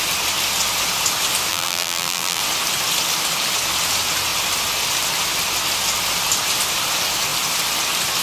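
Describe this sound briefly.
Steady rain: an even hiss with faint scattered drop ticks.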